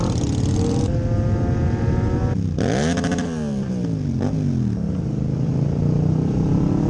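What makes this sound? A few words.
motorcycle engine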